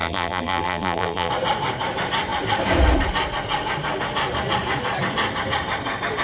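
Model steam locomotive's sound decoder chuffing in a quick, even rhythm as it hauls its freight train, with a single low thump about two and a half seconds in.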